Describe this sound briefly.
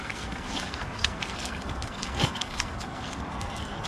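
Water splashing and sloshing as a boxer dog paws and digs at a shallow rain puddle, many small splashes scattered throughout.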